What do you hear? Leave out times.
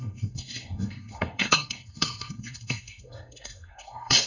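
Close-up eating sounds.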